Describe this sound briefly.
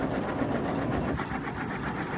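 Belt-driven plastic scrap shredder, an electric motor turning the cutter, running while used drip-irrigation pipes are fed in and chopped into chips: a loud, dense, continuous grinding clatter.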